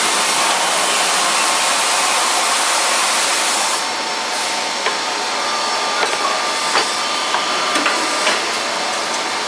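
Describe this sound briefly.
Cold chamber die casting machine running: a steady hiss with a faint steady whine, broken by scattered sharp metallic clunks as the safety door and die move.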